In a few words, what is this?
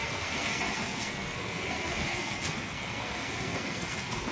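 freight train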